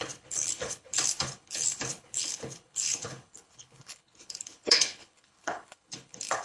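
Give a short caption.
Small socket ratchet clicking in runs of fast clicks, broken by short pauses, as two half-inch nuts on a walk-behind mower's differential bracket are tightened back up.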